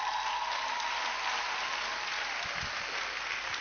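Audience applause at the end of a gymnastics routine, with one high held tone over it for about the first three seconds.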